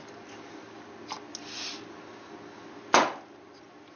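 Parts of a reduction-gear car starter being handled during disassembly: a few light clicks, then one sharp knock about three seconds in.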